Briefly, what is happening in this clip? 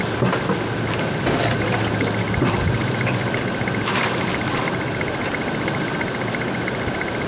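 Plastic deco mesh being handled and scrunched into a wreath.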